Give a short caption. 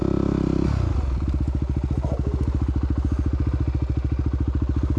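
Yamaha WR250R's 250 cc single-cylinder engine running under way, the revs rising and falling with the throttle.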